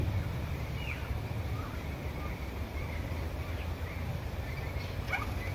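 A few faint, short bird calls scattered over a steady low rumble.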